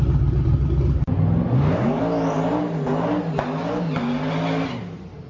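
Heavy low engine rumble from the BMW 1 Series coupe as it drives off. Then a drag car's engine runs at the strip for about three seconds, its pitch wavering up and down, before dropping away near the end.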